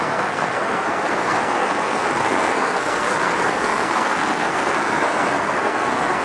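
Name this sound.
wind noise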